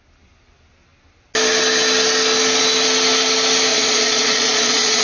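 A wet/dry shop vacuum running with a steady, loud rush and a constant hum. It starts abruptly about a second in, after faint room tone.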